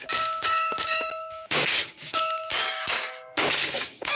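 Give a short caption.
Rapid gunfire at steel plate targets.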